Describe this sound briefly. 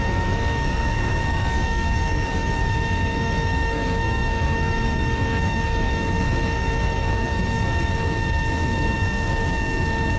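Electric motor and propeller of an FPV flying wing at steady throttle, heard through the onboard camera: a constant whine that holds its pitch, over heavy wind rush on the microphone.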